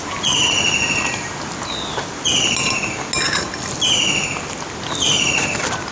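A metal spoon clinks against a glass serving bowl a few times, sharpest around two and a half to three and a half seconds in, while a bird repeats a short, falling, buzzy call about four times.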